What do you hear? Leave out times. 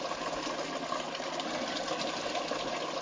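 Milk being poured from a jug into an aluminium cheese pot.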